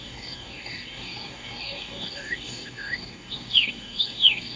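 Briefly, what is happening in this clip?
A chorus of many wild birds chirping and whistling over one another.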